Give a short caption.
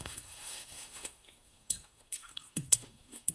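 Close-up chewing of a mouthful of fried rice, with soft crunches and wet mouth sounds.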